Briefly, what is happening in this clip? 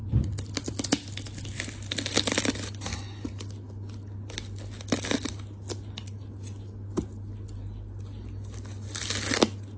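Scissors cutting through layers of plastic cling wrap on a cardboard parcel, with the wrap tearing and crinkling in irregular rasps.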